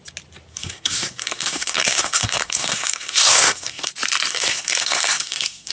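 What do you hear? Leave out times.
Crinkly plastic wrapper of a miniature toy blind packet being torn open and crumpled by hand, in two spells of rustling and tearing with a short pause between, after a few faint clicks of small plastic pieces being handled.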